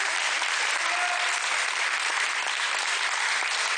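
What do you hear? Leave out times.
Crowd applauding, a dense, steady clapping at an even level.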